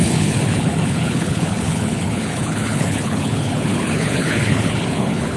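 Steady road traffic noise: a continuous low rumble of passing vehicles.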